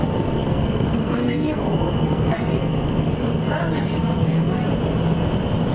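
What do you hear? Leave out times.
Cabin noise of a KAMAZ-6282 electric bus under way: a steady rush of road and tyre noise with the faint whine of its electric drive.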